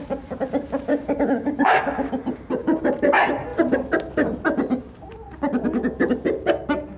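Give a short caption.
Aseel chickens clucking in quick, short calls as they feed on scattered bread and grain.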